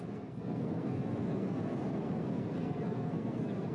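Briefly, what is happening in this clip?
Steady jet airliner cabin noise inside a Boeing 777-200ER: a deep rumble of engine and airflow.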